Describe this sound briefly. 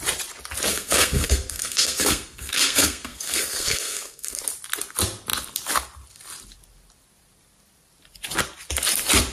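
Thick glossy slime mixed with clay being kneaded and squeezed by hand, crackling and popping in dense clicks. The crackling comes in three long bursts with quiet pauses between.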